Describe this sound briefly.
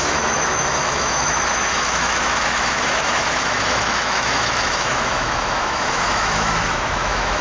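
Diesel city buses, among them a Mercedes-Benz O405, running at a bus interchange.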